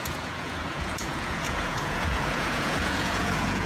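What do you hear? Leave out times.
A car driving past on the road.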